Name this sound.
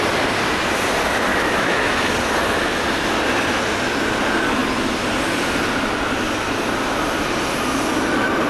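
jet airliner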